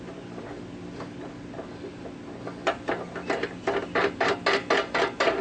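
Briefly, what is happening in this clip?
Small metal clicks and rattles of a trailer-hitch mounting bolt being threaded in and hand-tightened.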